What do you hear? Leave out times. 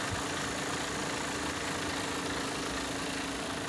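Iveco Stralis tractor unit's 460 bhp Euro 6 diesel engine idling steadily.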